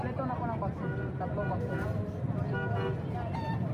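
Busy street ambience: people talking in the background over passing traffic, with several short vehicle horn toots.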